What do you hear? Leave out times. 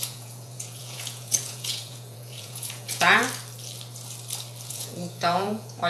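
Half a red-fleshed orange being twisted and pressed on a plastic hand reamer juicer: faint squelching and scraping clicks of the fruit on the ridged cone, over a steady low hum.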